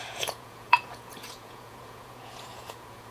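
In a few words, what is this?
eating sounds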